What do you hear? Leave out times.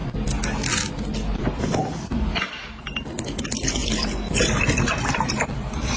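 A few sharp clinks of a glass tumbler.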